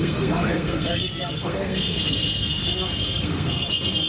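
Loud street noise: voices talking over traffic. A steady high tone sounds three times, each for about a second or more, at about one, two and nearly four seconds in.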